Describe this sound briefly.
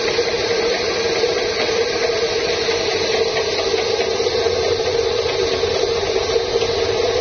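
Workshop machine running steadily: an unchanging hum with hiss over it.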